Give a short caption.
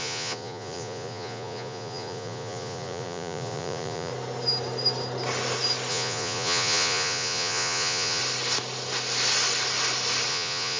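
Plasma cutter gouging out the weld of an old pintle hitch: a loud, steady hiss of the plasma jet with a crackle, over a low hum.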